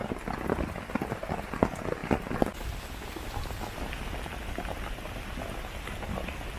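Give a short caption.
Steady rain falling through a forest, with many individual drops pattering close by.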